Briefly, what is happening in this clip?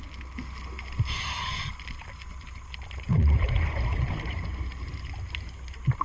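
A scuba diver breathing through a regulator underwater.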